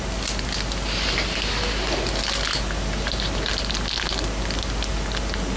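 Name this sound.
piping bag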